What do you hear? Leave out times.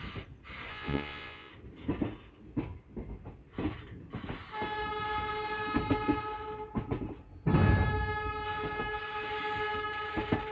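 Train horn sounding two long blasts.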